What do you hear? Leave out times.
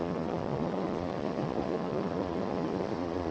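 Steady loud rush of whitewater from a swollen mountain stream flowing over rocks, heard from right in the current.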